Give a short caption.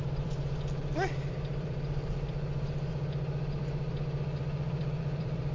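Semi truck's diesel engine droning steadily, heard inside the cab, as the heavily loaded truck climbs a long grade.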